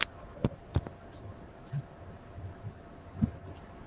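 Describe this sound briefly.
Irregular light clicks and knocks.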